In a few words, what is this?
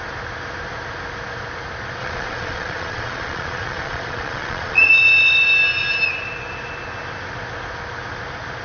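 locomotive whistle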